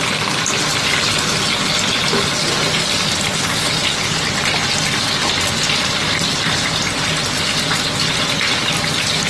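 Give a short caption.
Breaded tofu cubes deep-frying in hot oil in a pot: a steady sizzle with scattered small pops and crackles.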